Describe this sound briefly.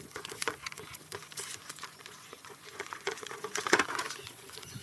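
Irregular clicking and scratching as live crabs are worked free of a nylon net and their claws and legs scrabble against the net and a basin.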